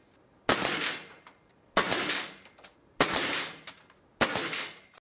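Seneca Dragonfly Mk II multi-pump pneumatic air rifle firing four shots about a second and a quarter apart. Each is a sharp report with a short ringing tail, and the sound cuts off suddenly near the end.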